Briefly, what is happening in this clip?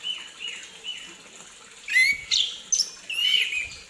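Caged chestnut-capped thrush (anis kembang) singing.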